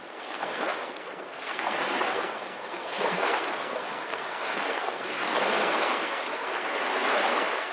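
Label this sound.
ocean waves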